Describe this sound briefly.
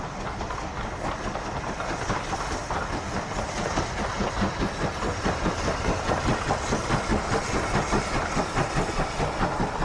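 USATC S160 2-8-0 steam locomotives working trains. First the train goes past with its coaches clattering over the rail joints to a steady rhythm of exhaust beats.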